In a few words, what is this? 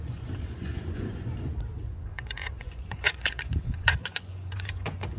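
mounting plate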